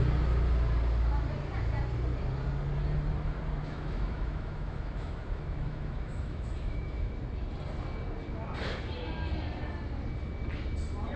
Zhongzheng District, Keelung - soundwalk
Walking through the small streets, Traditional temple festivals, Sony PCM D50 + Soundman OKM II